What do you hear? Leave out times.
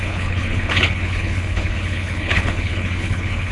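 Steady low drone of a ship's engine heard inside the wheelhouse.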